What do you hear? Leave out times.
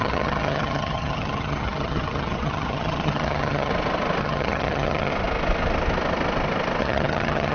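A 2013 Audi A3's engine idling steadily.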